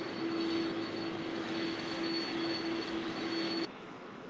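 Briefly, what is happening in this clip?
The four turbofan engines of Air Force One, a Boeing 747 (VC-25A), running as it taxis: a loud rushing with a steady hum and a high whine.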